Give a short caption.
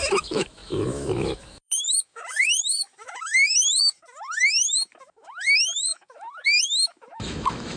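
A shallow stream rushing over stones.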